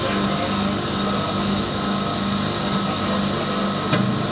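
Ashirwad pulverizer grinding mill running steadily, a constant high whine over a regularly pulsing hum. There is a single brief knock about three and a half seconds in.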